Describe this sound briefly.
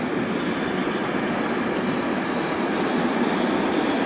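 Model railway train, a steam locomotive hauling a long rake of cement silo wagons, rolling past on the track with a steady rattle of wheels on rail.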